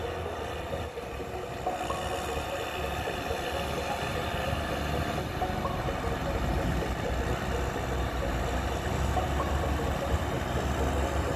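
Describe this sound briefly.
Heavy diesel engines of a tractor and a 4x4 pickup running while they move a boat trailer through soft sand, growing gradually louder.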